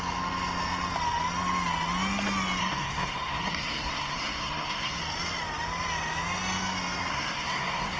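Electric motor and propeller of an EPP-foam electric aerobatic RC plane whining steadily as it hovers nose-up, the pitch wavering up and down again and again with throttle corrections.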